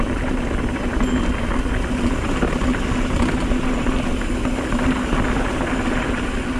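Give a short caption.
Mountain bike riding fast downhill on a dirt and gravel fire road: steady tyre rumble and rattle over the dirt, with wind buffeting the microphone and a steady low hum underneath.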